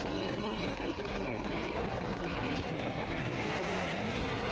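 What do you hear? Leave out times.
Airflow rushing past the microphone of a camera mounted on a hang glider in flight: a loud, steady wind rush.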